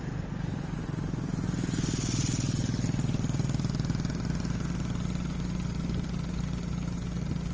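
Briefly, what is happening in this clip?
A motorcycle engine running steadily at road speed, heard from on the moving bike.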